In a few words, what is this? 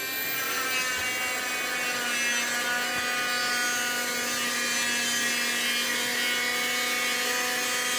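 cast saw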